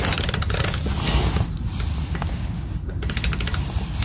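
Torque wrench mechanism clicking in two quick runs of small metal clicks on a lug nut: one for about a second at the start and a shorter run about three seconds in, over a low steady rumble.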